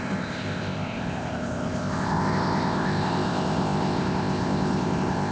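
Cummins Onan QG 4000 gasoline RV generator running steadily, getting louder over the first two seconds and then holding level.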